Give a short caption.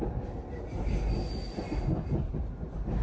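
Hiroshima Electric Railway (Hiroden) tram running, heard from on board.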